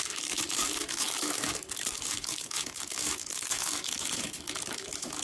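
A trading card pack's wrapper being torn open and crinkled: a dense, continuous crackle.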